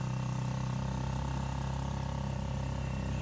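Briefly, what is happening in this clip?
Motorcycle engine of a Philippine tricycle (a motorcycle with a sidecar) running steadily while under way, heard from inside the sidecar.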